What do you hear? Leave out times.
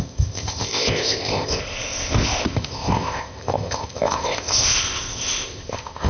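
A Dogue de Bordeaux plays tug-of-war with a rope toy, making dog play noises. Irregular knocks and rustles come as the toy is yanked and shaken.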